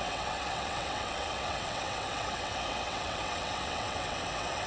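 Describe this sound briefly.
Hot-air blower running steadily, shrinking heat-shrink tubing over a soldered LED strip joint: a constant rush of air with a fan whine.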